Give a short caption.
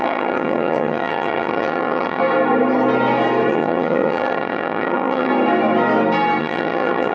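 Church bells ringing together in a continuous peal, many bell tones overlapping with strikes following close on one another at a steady level.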